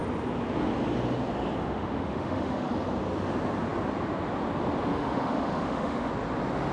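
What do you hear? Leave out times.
Steady rush of city road traffic.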